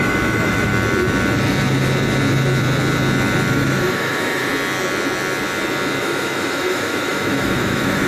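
Wahl electric hair clipper buzzing steadily as it makes a light touch-up pass along the side of the head, its blade lever set to zero. A lower hum under the buzz stops a little before halfway.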